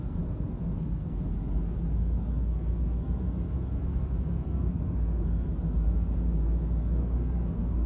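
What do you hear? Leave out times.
Steady low road rumble heard from inside a car's cabin at motorway speed: tyre and engine noise with no change in pace.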